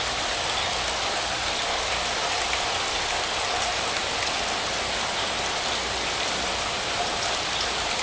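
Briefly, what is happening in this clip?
Steady rain falling: an even hiss with scattered light ticks of drops.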